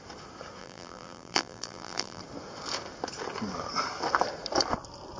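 Paper towel being handled, torn from the roll and wrapped around a sweet potato: soft rustling with a scatter of short, sharp crackles from about a second in.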